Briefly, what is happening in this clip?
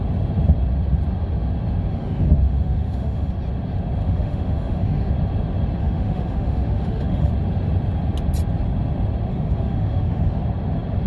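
Steady low road and engine rumble of a car heard from inside the cabin while driving.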